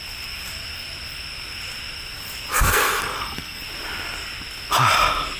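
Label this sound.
breathing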